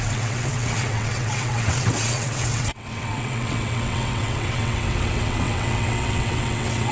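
Steady low hum of an electric oven's fan running, with faint steady tones over it; the sound cuts out abruptly for an instant about two and a half seconds in.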